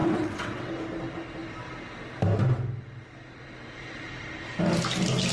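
A single hard knock about two and a half seconds in, then about five seconds in a kitchen tap is turned on and water runs into a stainless steel sink.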